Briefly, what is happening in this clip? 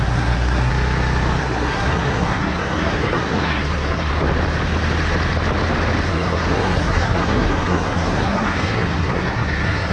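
Go-kart engine heard from on board the kart, running hard throughout, its pitch rising and falling again and again as the driver accelerates and lifts through the corners.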